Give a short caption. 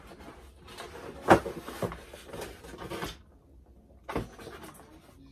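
Cardboard and plastic toy packaging being handled and opened.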